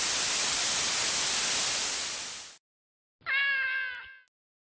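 Television static hiss that cuts off suddenly, followed after a short gap by a single cat meow lasting about a second.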